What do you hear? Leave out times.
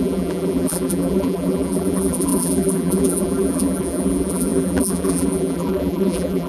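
TIG welding arc burning steadily.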